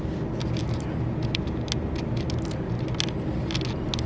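Steady low room hum with a scattered handful of small, sharp clicks and ticks.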